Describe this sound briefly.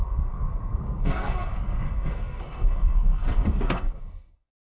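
A car driving.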